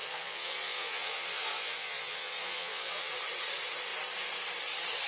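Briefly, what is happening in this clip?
Steady high-pitched drone of a cicada chorus, even and unbroken throughout.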